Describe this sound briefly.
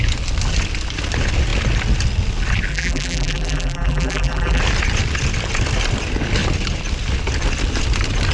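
E-mountain bike riding down a rocky dirt trail: wind buffeting the microphone and tyres rumbling over stones, with frequent clicks and rattles from the bike.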